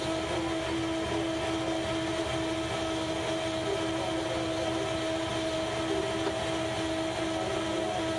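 Subaru Legacy's engine idling, heard from inside the cabin: a steady low rumble under an even, unchanging whine.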